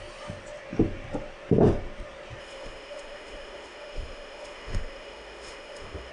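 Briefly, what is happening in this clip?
Hand assembly of a PC case, with parts and small hardware clicking and knocking against one another at irregular moments.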